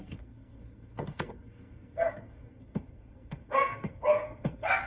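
A dog barking, about four short barks in the second half, amid light clicks and knocks from items being handled.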